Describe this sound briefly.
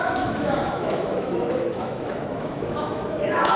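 Shouting voices echoing in a large sports hall during a boxing bout, with a few sharp smacks from the action in the ring.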